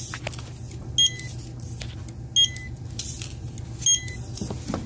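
Checkout barcode scanner beeping three times, evenly, about a second and a half apart, as coupons are scanned at the register, over a steady low hum.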